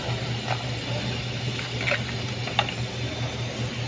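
A steady low mechanical hum with a high hiss, and three short faint squeaks over it.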